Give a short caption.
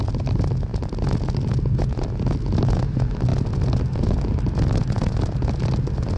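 Riding noise on a moving bicycle: steady wind rumble on the microphone with continual small rattles and crackles.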